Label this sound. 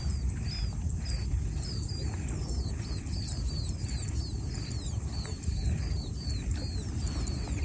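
birds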